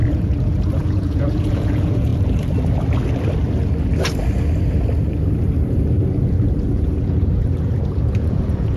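Steady low wash of sea water against shore rocks, with wind on the microphone. A single sharp click partway through.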